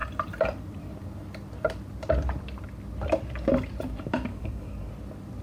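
A toy baby doll being washed in a small doll bath: a handful of short squishes and splashes of water as it is handled, about six in all, the sharpest about half a second in.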